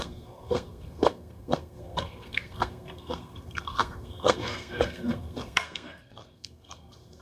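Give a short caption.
A person chewing a mouthful of rice and broccoli close to the microphone.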